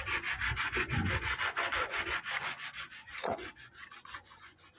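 Rapid, evenly repeated scraping strokes that fade out about three seconds in, followed by one sharp knock about three and a half seconds in.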